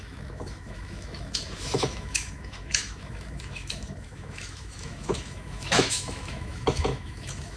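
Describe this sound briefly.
Someone eating boiled seafood.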